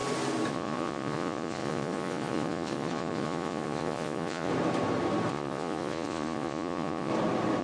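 Otis hydraulic elevator cab with its doors closing: a steady machine hum with a thin, constant high whine, and two faint knocks about two and a half and four seconds in.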